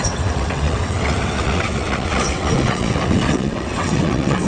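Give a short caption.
Steam locomotive running along the track.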